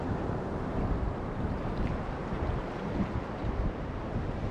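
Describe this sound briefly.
Ocean surf breaking and washing up the sand, a steady rush with wind buffeting the microphone.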